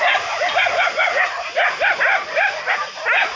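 Several dogs barking and yelping together, a rapid run of short overlapping barks at different pitches.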